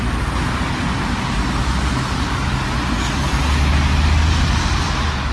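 Road vehicle noise: a steady rumble and hiss that swells louder about three and a half to four and a half seconds in.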